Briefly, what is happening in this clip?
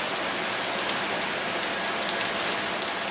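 Steady heavy rain falling on the pier and harbour, with scattered taps of single drops.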